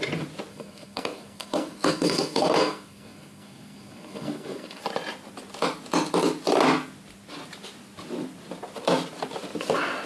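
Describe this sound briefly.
A cardboard toy box being opened by hand, its flaps scraping and tearing, and sealed plastic bags of small parts crinkling as they are handled, in irregular rustles and clicks with a few louder flurries.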